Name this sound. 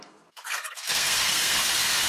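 power driver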